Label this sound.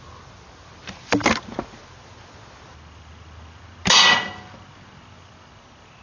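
arrow impact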